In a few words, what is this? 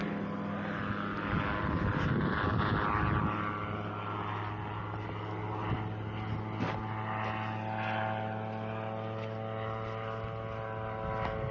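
light aircraft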